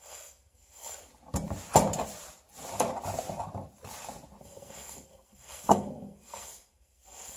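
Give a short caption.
Handling noise from an old metal hurricane lantern being worked on by hand: irregular rubbing, scraping and clinking of its metal frame and wire.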